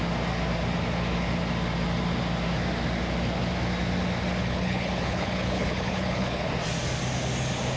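Sentosa Beach Tram, an articulated bus-tram, with its engine running steadily as it drives along. Its strongest low note falls away about six seconds in, and a steady hiss starts soon after.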